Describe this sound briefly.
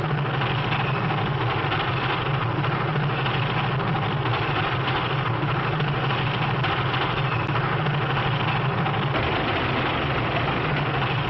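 Steam train running at speed: a steady, unbroken rumble with rail noise, on an early sound-film track.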